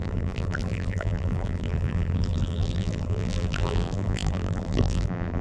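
A small fishing boat's engine running low and steady, with water splashing and dripping over it and one sharp knock near the end.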